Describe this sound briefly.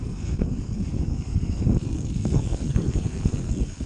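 Wind buffeting the handlebar-mounted camera's microphone while riding a Canyon Grail gravel bike on a dirt trail, mixed with the tyres rolling over dirt and leaves.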